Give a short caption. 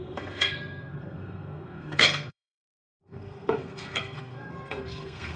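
Steel cookware and a steel spatula clinking: several sharp metal clinks with a brief ring.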